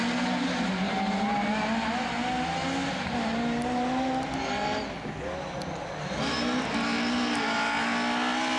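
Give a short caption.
Rallycross race car engines revving hard and changing gear, their pitch rising and falling and overlapping as several cars run round the circuit.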